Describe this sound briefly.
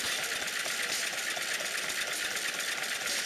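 Antique single-cylinder hit-and-miss stationary gas engine running steadily on its spinning flywheels, with faint knocks now and then. It is heard over a steady hiss.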